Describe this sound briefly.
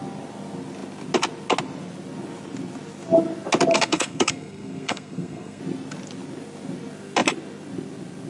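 Computer keyboard typing.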